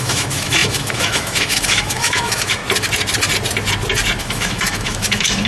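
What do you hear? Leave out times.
Gloved hands and tools working at a car alternator's mounting bolts: faint rubbing with light, irregular metallic clicks and taps, over a low steady hum.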